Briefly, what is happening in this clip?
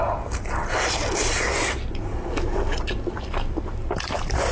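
Close-miked eating sounds: a person biting and chewing lamb leg meat, a dense string of short bites, chews and crunches.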